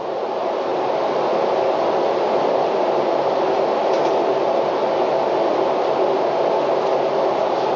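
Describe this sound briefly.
Electric floor fan running steadily close by, blowing a loud even rush of air.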